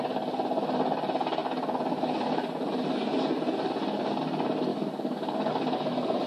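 RAF Westland Sea King search-and-rescue helicopter hovering low, its rotor and engines running steadily, heard thin and without bass through a television speaker.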